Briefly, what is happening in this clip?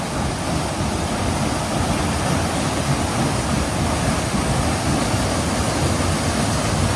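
Paddle steamer's paddle wheels churning the lake water as the ship gets under way.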